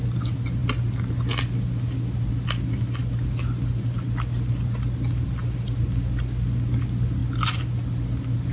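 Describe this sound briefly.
A person chewing and biting into a Tofurky broccoli and cheddar pocket with a hardish crust, giving scattered small crunchy clicks. A steady low hum runs under it.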